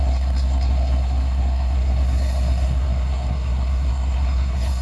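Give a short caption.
A long freight train of empty ore cars rolling past steadily, with a continuous low rumble and a faint, thin squeal from the wheels.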